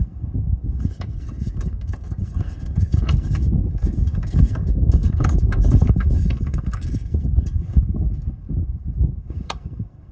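Last bolt of a trailer hitch being fitted by hand under a car: close handling and rustling noise with many small metallic clicks and clinks of the hardware, and one sharper click near the end before it goes quieter.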